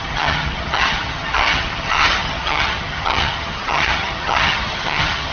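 Baldwin-built steam locomotive 5910 working under steam, its exhaust chuffing in an even rhythm of a little under two beats a second, each beat a sharp puff of steam.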